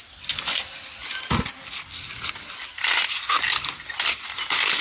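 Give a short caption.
Corn husks and a plastic mesh sack rustling and crinkling in quick, irregular crackles as harvested ears of corn are packed into the sack by hand.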